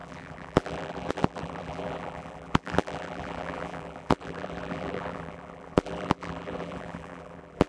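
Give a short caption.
Argento Ultramarin 13-shot, 30 mm firework battery firing: a string of sharp bangs from shots launching and shells bursting, unevenly spaced and sometimes in quick pairs, with a steady hiss between them.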